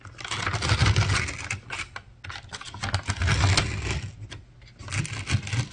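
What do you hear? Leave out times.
Foil lid being peeled back from a plastic instant rice-noodle tray: the film crackles and crinkles in three main bursts, with scattered sharp clicks between.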